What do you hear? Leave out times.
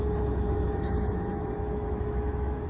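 City bus driving past.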